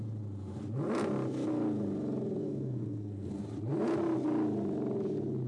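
Dodge Challenger's 5.7-litre HEMI V8 idling through its dual-tip exhaust, blipped twice, about half a second in and about three and a half seconds in. Each time the pitch climbs sharply and then falls back to idle.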